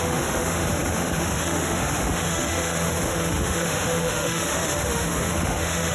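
Steady rush of wind on the microphone and churning wake water behind a towing boat, with the boat's inboard engine running steadily underneath.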